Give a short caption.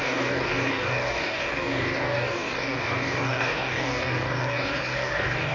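Vacuum pump of a vacuum column still running: a steady low motor hum that wavers regularly in level, over a mechanical whir.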